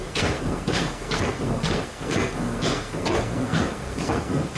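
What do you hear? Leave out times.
Rhythmic toe tapping of a white sneaker on a wooden floor.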